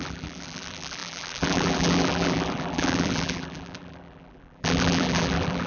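Fireworks going off: a dense, crackling rush of noise with two loud blasts, one about a second in and another near four and a half seconds in, each fading away afterwards.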